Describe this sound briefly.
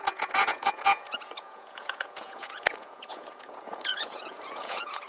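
Wheel-and-jack work sounds played back sped up in a time-lapse: a rapid jumble of clicks and tool clatter with squeaky, chipmunk-like high sounds, from an impact wrench on lug nuts, tools being handled and a floor jack being worked.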